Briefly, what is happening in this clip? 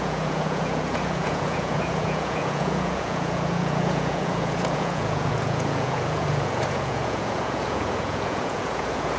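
Fast-flowing, swollen muddy river rushing steadily.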